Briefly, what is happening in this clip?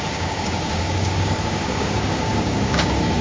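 Sharp metal clinks of a 12 mm wrench on the alternator's adjusting bolt as the fan belt is loosened.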